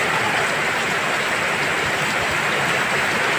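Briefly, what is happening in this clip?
Steady rain falling onto the water of a garden pond: a dense, even hiss of drops splashing on the surface that does not let up.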